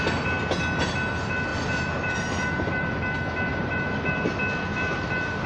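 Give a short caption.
A freight train of tank cars rolls past with a steady rumble, its wheels knocking now and then over the rail joints. The railroad crossing's signal bells ring steadily over it.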